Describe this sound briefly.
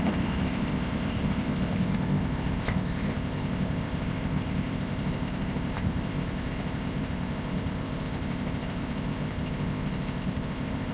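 Kubota U25 mini excavator's diesel engine running steadily.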